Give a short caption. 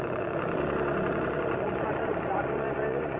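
An engine running steadily throughout.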